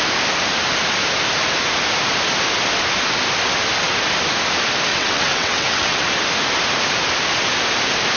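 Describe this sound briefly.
Loud, steady hiss of static with no other sound standing out.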